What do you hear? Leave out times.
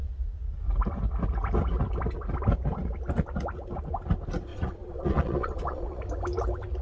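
Red-hot steel knife blade being quenched in a bucket.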